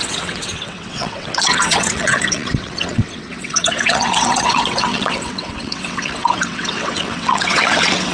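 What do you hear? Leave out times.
Coffee being poured from a stovetop moka pot into an insulated travel mug: a quiet trickle and dripping, with a few light metal knocks as the pot is handled.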